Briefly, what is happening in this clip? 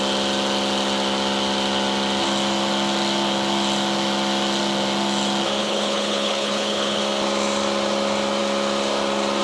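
Small electric coolant pump running steadily, circulating hot antifreeze through a leaking radiator that is being sealed with stop leak. A steady hum whose tone shifts slightly a few times.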